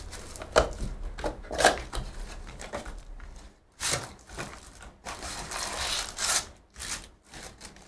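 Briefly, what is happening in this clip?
A cardboard card box and its foil card packs being torn open by hand: irregular ripping and crinkling of wrapper.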